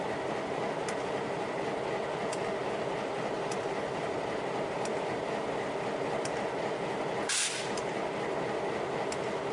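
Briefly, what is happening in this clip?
EMD MP15 switcher locomotive's diesel engine idling steadily close by.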